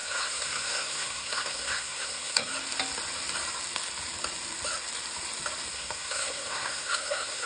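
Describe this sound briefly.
Chopped onions sizzling as they fry in a metal pot, stirred and scraped with a metal spoon that clicks against the pot now and then.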